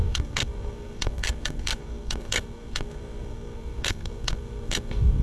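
Computer mouse button clicking: a dozen or so sharp, irregular clicks, often in quick pairs, over a steady low hum.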